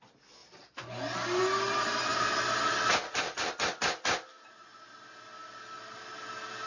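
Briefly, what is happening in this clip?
A blower motor.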